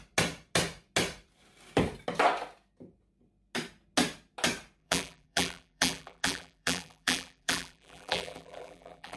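Hammer striking a chisel to knock ceramic hearth tiles off a plasterboard wall: a run of sharp blows about three a second, with a short pause about two and a half seconds in and a rougher, continuous crunching stretch near the end.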